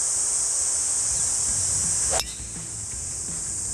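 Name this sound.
golf driver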